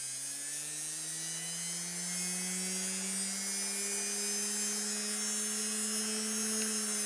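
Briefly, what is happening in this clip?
Washing machine universal (brushed) motor running on 220 V AC through a TRIAC dimmer. It spins up.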